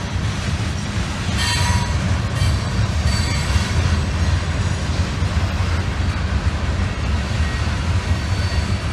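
Freight train of covered grain hopper cars rolling past with a steady low rumble. Brief high-pitched wheel squeals come and go every second or two, the first about one and a half seconds in.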